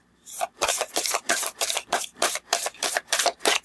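A deck of new, stiff oracle cards being shuffled by hand: a quick, even run of crisp card snaps, about six a second, starting about half a second in.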